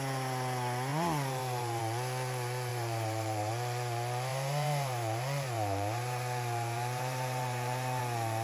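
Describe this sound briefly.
Stihl MS 250 two-stroke chainsaw at full throttle, cutting through a cherry trunk with a sharp chain; the engine note sags and recovers under load.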